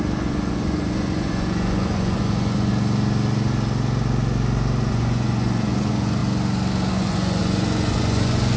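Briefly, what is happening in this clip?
Air-cooled Briggs & Stratton Intek V-Twin engine of a Husqvarna R 214TC ride-on mower running steadily.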